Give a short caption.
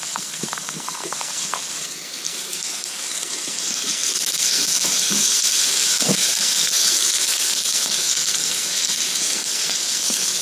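Sausages and eggs sizzling in a frying pan.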